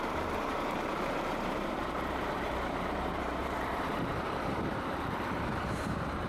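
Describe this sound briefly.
MAN TGA 26.440 6x4 truck's straight-six diesel engine idling steadily, heard up close beside the chassis.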